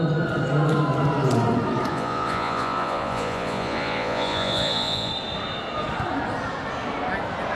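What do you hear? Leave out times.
Basketball bouncing on a hard court under a large roof.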